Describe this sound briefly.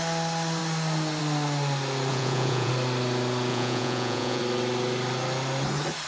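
Angle grinder running and cutting a hole in a plastic water tank.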